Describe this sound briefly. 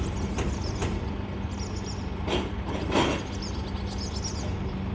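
Small rear-loading glass-recycling truck idling with a steady hum while wheelie bins are rolled up and hooked onto its lift, with a few sharp knocks.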